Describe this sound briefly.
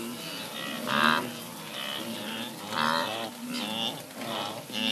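A herd of wildebeest calling.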